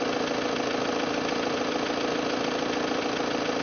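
An engine idling steadily: an even hum with a fast, regular low pulse.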